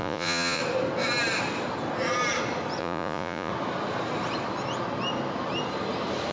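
A corvid cawing: three harsh caws about a second apart, with short rising chirps from a smaller bird in the pause, and the cawing starting again near the end.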